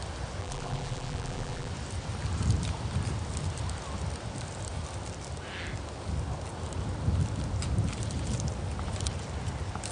Suchy Las, road near allotments - plastic envelope in the air
a piece of plastic attached to the fence, fluttering in the wind.